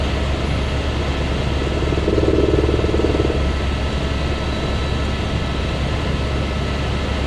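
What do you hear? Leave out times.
Helicopter cabin noise in flight: a steady rush and low rotor drone.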